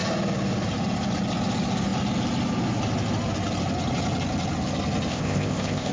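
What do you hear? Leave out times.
Dodge super stock drag car's V8 idling steadily.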